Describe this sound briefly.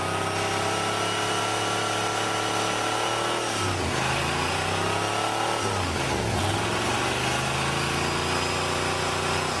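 Diesel engine of a Ford pickup with an exhaust stack, revved hard under load as the truck tries to drive out of a mud bog, its wheels spinning in the mud. The engine note holds, climbs.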